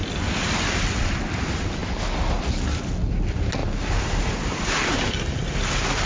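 Wind buffeting the microphone in a steady low rumble, with a baitcasting rod swished through the air as it is cast at the start and again about four and a half seconds in, the second swish falling in pitch. A single sharp click about three and a half seconds in, with the hands at the reel.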